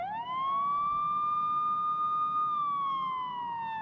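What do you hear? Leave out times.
Emergency vehicle siren wailing.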